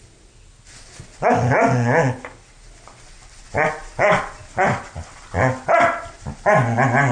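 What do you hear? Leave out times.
Dog making play sounds while it worries at a shoe.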